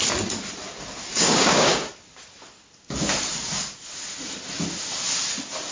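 Cardboard box and packaging being handled and rustled, with a louder burst of rustling about a second in and a brief quiet gap just after.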